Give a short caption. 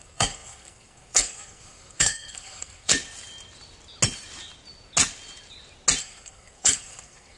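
Axe chopping a notch into the trunk of a standing pine tree.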